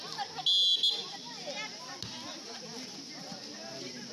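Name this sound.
whistle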